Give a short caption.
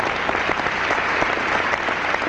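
Audience applauding.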